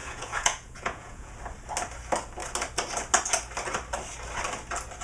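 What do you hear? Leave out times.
Scissors snipping through cardboard packaging: an irregular run of clicks and crinkles as the blades cut and the package is handled.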